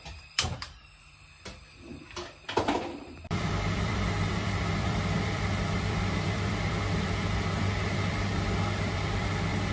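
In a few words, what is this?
extractor fan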